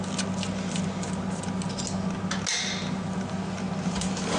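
A utensil scraping leftover muffin batter together inside a pot: light scrapes and ticks against the pot, with one sharp clack about two and a half seconds in.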